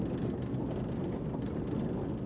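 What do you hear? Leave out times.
Outboard motor running at low speed while the boat moves, a steady even noise without distinct beats.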